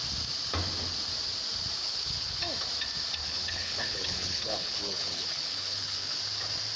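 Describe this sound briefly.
Several CO2 fire extinguishers discharging at once: a loud, steady hiss of carbon dioxide gas escaping.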